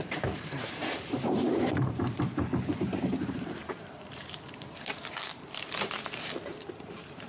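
Plastic wrap crinkling and crackling in short bursts as it is handled and pulled off a large raw carcass, with a brief voice about one and a half seconds in.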